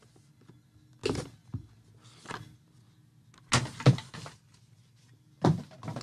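A trading-card box being opened and handled by hand on a table: a series of irregular knocks and scuffs, loudest about three and a half seconds in.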